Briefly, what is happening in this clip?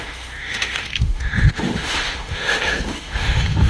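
Hikers' footsteps on a stony mountain path: irregular scuffs and knocks of boots on loose rock.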